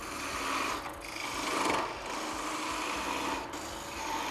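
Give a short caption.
A turning tool cutting into a wood blank spinning on a lathe, peeling off long shavings as the piece is cut down to length: a continuous scraping hiss that swells and eases with the cut.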